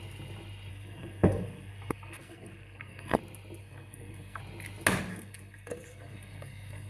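Olive oil poured from a bottle into a plastic blender beaker, with three or four short, sharp knocks, about two seconds apart, from the bottle and beaker being handled. A steady low hum runs underneath.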